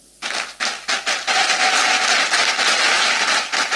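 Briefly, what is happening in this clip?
Applause.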